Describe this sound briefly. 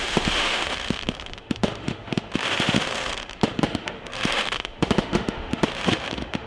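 Fireworks display: a continuous barrage of aerial shots launching and bursting in quick succession, with many sharp bangs and crackles.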